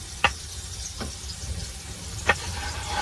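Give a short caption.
Meat sizzling in a metal plate on top of a wood stove, a faint steady hiss. Four or five sharp clicks are spread through it as pieces are laid in.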